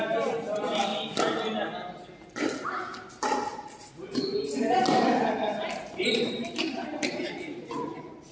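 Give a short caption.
Pickleball being played in a gym: irregular sharp pops of paddles striking the hollow plastic ball and of the ball bouncing on the hard floor, echoing in the large hall, over background chatter of players.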